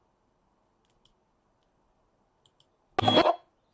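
Desk handling noise: a few faint clicks, then one short, loud noise lasting about half a second, a little after three seconds in.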